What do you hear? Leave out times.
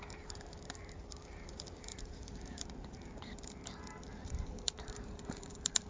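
Wood fire in a clay chulha crackling.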